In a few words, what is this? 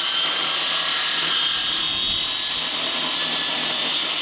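circular saw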